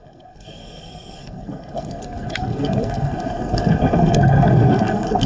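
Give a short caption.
Scuba regulator breathing heard underwater through the camera.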